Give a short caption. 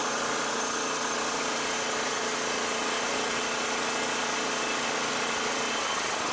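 A 2021 Iseki five-row rice transplanter's engine running steadily, heard close up, with the machine's mechanical clatter.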